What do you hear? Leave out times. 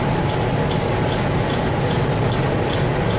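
Panasonic 1.5-ton inverter split AC indoor unit running steadily, a even airflow hiss with a faint steady hum.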